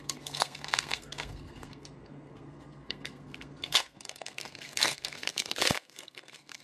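Foil trading-card booster pack wrapper crinkling and tearing open in the hands, with irregular crackles and louder rips about four seconds in and again just before six seconds.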